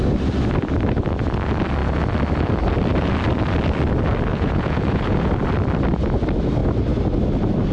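Steady wind noise buffeting the microphone of a moving motorcycle, with the motorcycle's engine and tyre noise running underneath.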